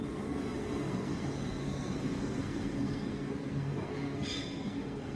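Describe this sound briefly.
A train approaches and runs past close along the platform.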